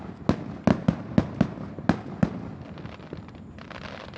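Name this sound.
fireworks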